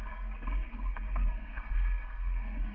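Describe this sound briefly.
Mountain bike ridden over a rough dirt singletrack, heard through a bike-mounted action camera: a heavy low rumble of wind and jolting on the microphone, with scattered clicks and knocks from the bike over bumps and a steady high whine underneath.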